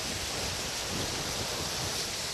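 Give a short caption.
Rushing, splashing water: the Weeping Wall's waterfall pouring down the rock onto the road and a Onewheel's tyre spraying through the running water.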